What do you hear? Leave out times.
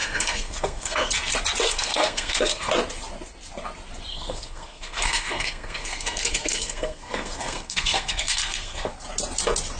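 A dog eating out of a plastic slow-feeder bowl: a run of quick, irregular clicks and rattles as food knocks against the bowl's ridges and the bowl shifts on a tile floor, mixed with chewing and licking.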